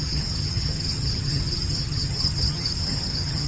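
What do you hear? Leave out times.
Night insects, crickets, trilling continuously in a steady high-pitched pulsing chorus.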